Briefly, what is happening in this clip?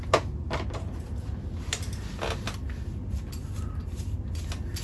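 Backcombing a wig.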